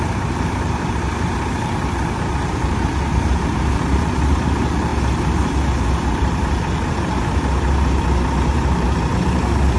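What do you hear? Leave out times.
Heavy diesel trucks and highway traffic running steadily.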